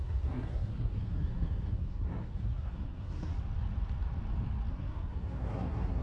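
Wind buffeting a bike-mounted or helmet camera's microphone while riding a road bike: a loud, unsteady low rumble with a hiss over it, fading out near the end.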